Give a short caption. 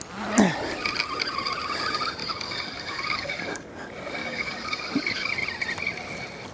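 A spinning fishing reel cranked steadily while a fish is reeled in on the line: a whirring with a high squeal from the reel.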